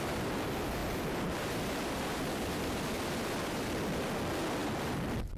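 Loud, steady rush of wind on the jumper's camera microphone during wingsuit flight at about 100 km/h. Near the end the rush drops and breaks up as the flier pitches up and slows.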